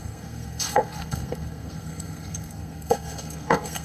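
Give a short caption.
Kitchen knife cutting boiled red-cap boletus mushrooms on a wooden cutting board: sharp, irregular knocks of the blade striking the board, about sixteen in all, over a faint steady hum.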